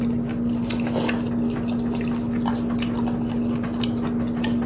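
Ramen noodles being eaten with chopsticks from ceramic bowls: quiet chewing and many small clicks and wet noodle sounds, over a steady low hum.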